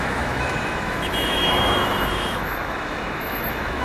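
City road traffic: a steady wash of road noise from passing cars that swells and fades as vehicles go by.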